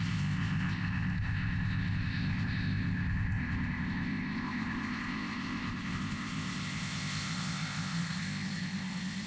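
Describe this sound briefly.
Motorcycle engine running at a steady cruise on the road, its note rising and falling gently with the throttle.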